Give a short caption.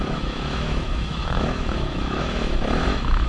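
Dirt bike engine running under load on a sandy track, its revs repeatedly rising and falling as the throttle is worked.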